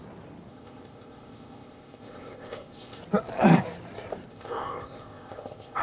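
A man groaning as he is hauled up off the ground, one loud groan about three and a half seconds in with a few fainter sounds after it, over the low hiss of an old film soundtrack.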